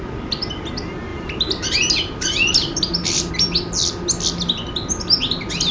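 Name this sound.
goldfinch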